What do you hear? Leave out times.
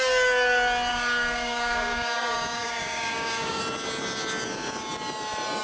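Radio-control airplane powered by a nitro glow engine and two electric ducted fans, flying past in the air.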